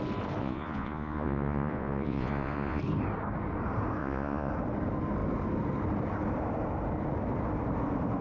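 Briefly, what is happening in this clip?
Two-stroke stand-up jet ski engine running under throttle, its revs rising and falling over and over, with water spray hissing and splashing against the hull.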